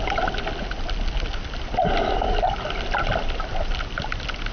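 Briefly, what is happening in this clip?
Muffled underwater water sound picked up through a GoPro's waterproof housing while snorkelling just below the surface: sloshing and swirling water that rises and falls in slow surges.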